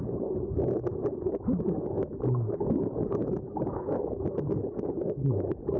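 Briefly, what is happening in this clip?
Lake water gurgling and sloshing around a submerged phone microphone, heard muffled with no highs and broken by short knocks of the phone being handled.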